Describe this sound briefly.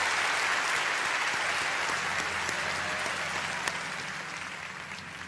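Large audience applauding, a dense clapping that starts suddenly and gradually fades.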